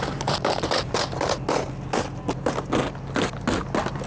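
Clear plastic tackle boxes being handled and stacked: an irregular run of clicks, knocks and rattles, several a second.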